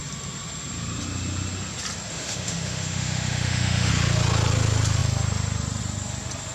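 A motor vehicle engine passing close by: a low hum that grows louder to a peak about four and a half seconds in, then fades.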